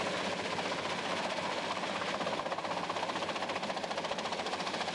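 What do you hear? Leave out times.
Gandini Chipper Energy 50-75 drum chipper running and chipping branches, a steady, dense mechanical rattle with wood chips blown out through its discharge spout.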